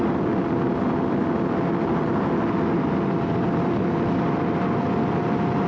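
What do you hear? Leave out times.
Yamaha R6's inline-four sportbike engine running at a steady, held throttle while cruising, mixed with wind rush. The engine note stays level and drops slightly a few times.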